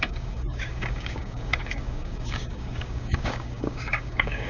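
Light, irregular clicks and taps of a plastic Lego model truck being handled and moved, its bricks and wheels knocking softly as it is set down.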